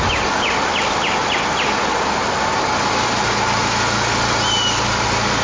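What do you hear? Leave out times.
Outdoor street ambience.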